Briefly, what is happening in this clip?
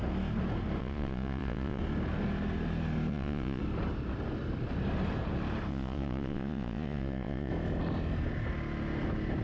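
CFMOTO ATV engine running under a rider's throttle through deep snow, its pitch rising and falling as the throttle is opened and eased.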